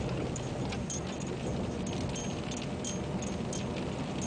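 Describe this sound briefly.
Inside a slowly moving car: a steady low engine and tyre hum, with many scattered light ticks and clicks.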